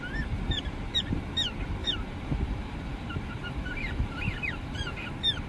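Cockatiel chirping: a run of short whistled notes, some rising and some falling, several a second, over a low steady rumble.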